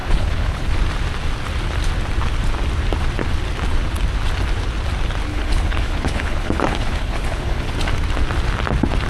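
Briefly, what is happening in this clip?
Light rain falling, with individual drops ticking close by at irregular moments over a low, steady rumble.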